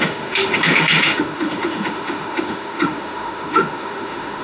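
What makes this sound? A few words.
keyboard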